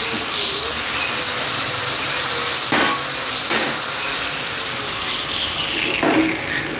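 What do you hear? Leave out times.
Sharp metal clinks and knocks, about six in all, as a 3/8-inch round steel rod and a locking plier are handled against a steel tube while the rod is bent into a ring.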